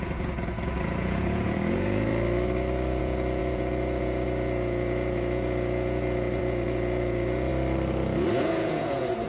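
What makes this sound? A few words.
outboard motor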